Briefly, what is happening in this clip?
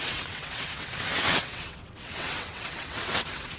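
Thin plastic grocery bag rustling and crinkling as it is handled close to the microphone, in uneven surges.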